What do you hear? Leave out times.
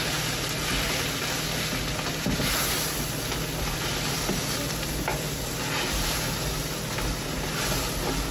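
Chorizo, onions, garlic, potatoes and kale sizzling in the Instant Pot's pot on sauté, stirred with a spoon that knocks and scrapes against the pot now and then.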